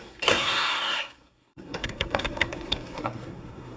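Milwaukee cordless impact wrench spinning briefly, its motor pitch rising then falling, as a fastener is run off a mag wheel rim. About two seconds in come scattered light clicks and knocks.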